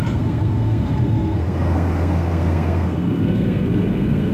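Loud, steady low rumble of a jet airliner's engines.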